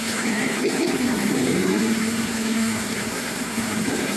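Steady low mechanical hum, like an idling engine, with two short sharp sounds about a second in.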